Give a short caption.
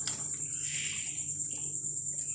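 White sauce simmering in a pan.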